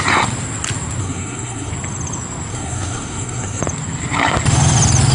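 Hands digging in wet mud and grass, a few short scrapes and squelches with a sharper click about a second in and another scrape near the end. A low steady rumble builds up over the last second.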